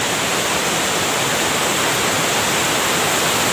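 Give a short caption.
Steady, even rushing of a flooded river running below a high stone bridge.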